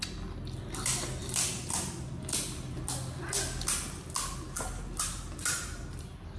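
Close-up chewing of crisp pani puri shells, a steady run of sharp crunches at about two a second.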